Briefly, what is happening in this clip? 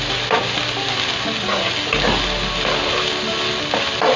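Chopped red onions sizzling in hot oil in a nonstick wok, sautéing, while a wooden spatula stirs them and taps and scrapes against the pan many times at irregular intervals.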